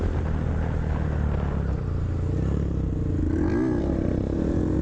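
Honda Grom 125 cc single-cylinder motorcycle engines running steadily while riding, with a quick rev up and back down a little under four seconds in as the front wheel is lifted into a wheelie.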